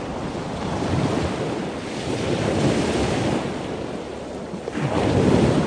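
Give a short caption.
Sea waves breaking and washing up a sandy beach.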